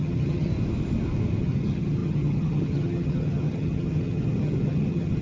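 Steady airliner cabin noise in flight: a constant low rumble of engines and airflow with a faint, steady high whine over it.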